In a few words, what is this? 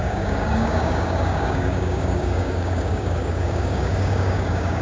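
diesel engine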